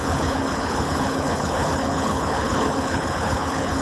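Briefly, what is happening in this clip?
Double-stack intermodal freight train rolling past.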